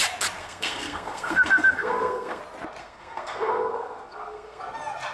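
Puppies giving repeated short high yelps and whines, with a few sharp knocks just after the start.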